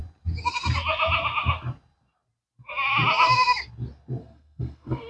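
Goat buck bleating: two long, wavering bleats about a second apart, with soft low thumps underneath.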